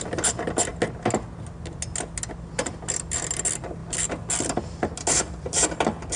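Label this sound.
ratchet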